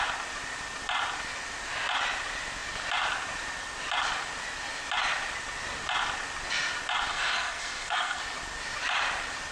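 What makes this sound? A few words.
ticking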